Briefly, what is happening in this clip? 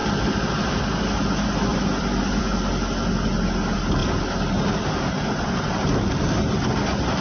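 A car driving in rain, heard from inside the cabin: the engine's low steady hum under a constant hiss of tyres on the wet road and falling rain.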